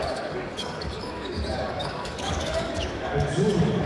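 Basketball bouncing on a hardwood court in a crowded indoor arena, with a steady murmur of the crowd behind it.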